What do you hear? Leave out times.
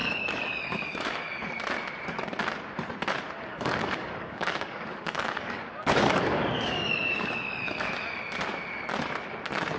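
Mascletà firecrackers going off in rapid, continuous volleys of sharp bangs.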